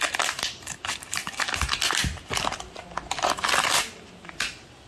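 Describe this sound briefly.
Plastic snack wrapper crinkling and tearing in repeated crackling bursts: a Cadbury Gems packet being torn open and handled.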